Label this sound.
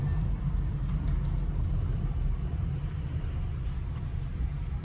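car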